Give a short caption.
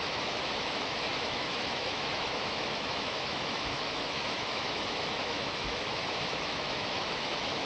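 Whitewater rapids rushing steadily: an even, unbroken noise of churning river water.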